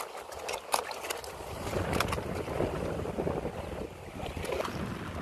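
Wind rumbling on the microphone, with water washing against rocks and a few sharp clicks, about half a second in and again near the middle.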